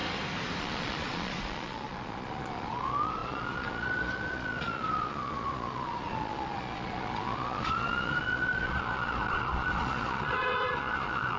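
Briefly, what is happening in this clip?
Emergency vehicle siren wailing in slow rising and falling sweeps.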